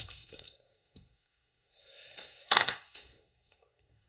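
Chopped tomatoes tipped by hand from a bowl into an aluminium pressure cooker of dal and water, landing with a wet splash, followed by another short loud burst about three seconds in.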